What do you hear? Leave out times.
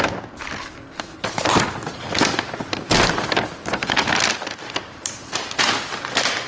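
Paper and cardboard packaging being handled: a quick, irregular run of crinkling, tearing and rustling, broken by taps and knocks.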